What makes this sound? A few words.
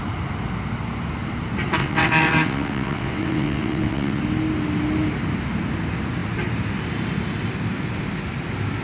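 siren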